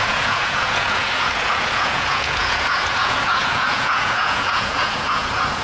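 Model steam locomotive and coaches running on model railway track, with wheels clicking over the rail joints in a regular beat of about three a second. The clicking is loudest about halfway through as the coaches pass close by.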